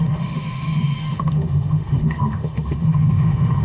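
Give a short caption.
Scuba diver breathing through a regulator, recorded underwater.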